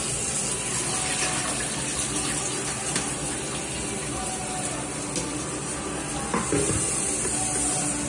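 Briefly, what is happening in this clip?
Kitchen mixer tap running steadily into a stainless steel sink as shellfish are rinsed and drained in a metal colander.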